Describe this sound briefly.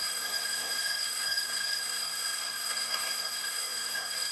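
KitchenAid stand mixer motor running at high speed, driving a rotating shredder drum attachment that is grating carrots: a loud, steady high whine.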